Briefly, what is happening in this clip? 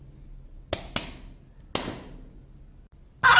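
Four sharp hits, the first with a short dull tail.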